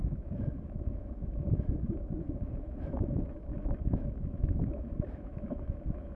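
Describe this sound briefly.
Wind buffeting the microphone in gusts, over a steady hum.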